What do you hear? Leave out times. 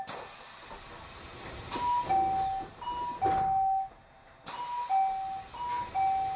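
Inside a stationary Kobe Electric Railway train.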